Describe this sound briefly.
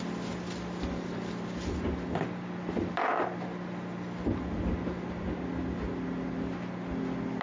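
Plastic spice shakers handled over a metal baking pan: several sharp knocks and clatters as they are shaken, tapped and set down.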